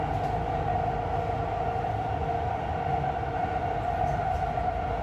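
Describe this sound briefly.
Dubai Metro train running at speed through a tunnel, heard from inside the front car.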